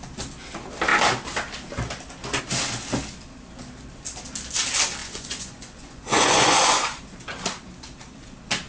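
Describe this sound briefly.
Hockey card packs being opened and the cards handled: irregular rustles, flicks and light taps of cardboard cards and foil pack wrappers.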